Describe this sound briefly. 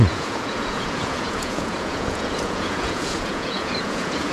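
Steady rush of a shallow, fast-flowing river.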